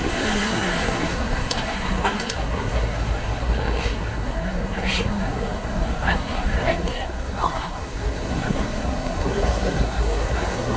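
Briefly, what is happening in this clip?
City street traffic: cars passing with a steady low rumble, under faint, indistinct voices of people close by.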